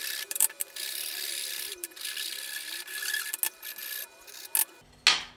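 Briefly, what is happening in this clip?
Hand sanding of wood with a sanding block in steady strokes.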